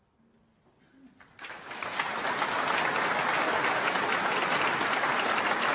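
Audience applauding, starting about one and a half seconds in after a near-silent pause and cutting off suddenly near the end.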